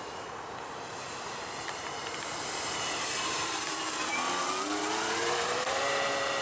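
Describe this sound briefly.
Radio-controlled Hangar 9 P-47 Thunderbolt model warplane making a low pass.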